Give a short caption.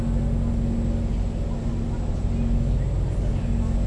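A steady low hum throughout, with a few faint rustles of book pages being leafed through while a passage is searched for.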